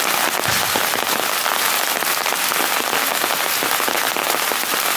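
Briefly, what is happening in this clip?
Steady rain falling: a dense, continuous spatter of countless small drop impacts.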